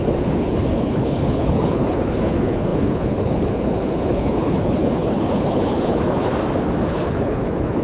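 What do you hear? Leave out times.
Ocean surf washing in the shallows at the shoreline, with wind buffeting the microphone.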